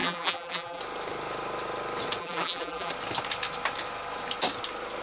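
A spinning reel being worked on a bent fishing rod, with irregular sharp clicks and knocks over a steady mechanical hum.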